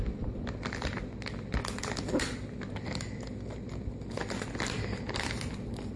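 A blind-bag packet crinkling and tearing as it is opened by hand: a run of sharp crackles, with a few louder snaps.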